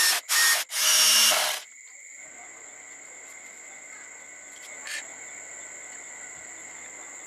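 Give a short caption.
Cordless drill driving screws in short trigger bursts.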